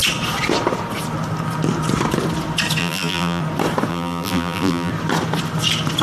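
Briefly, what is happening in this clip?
Tennis rally on a hard court.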